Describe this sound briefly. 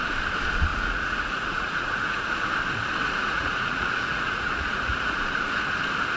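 Steady rushing of churning whitewater on a river standing wave.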